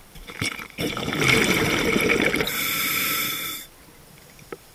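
Scuba diver breathing through a regulator underwater: a bubbling exhalation from about a second in, then a steady hiss of inhalation that cuts off sharply about a second before the end.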